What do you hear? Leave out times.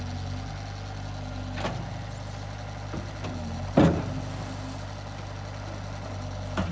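Bobcat S185 skid steer's four-cylinder diesel engine running at idle, with a few sharp clanks from the loader.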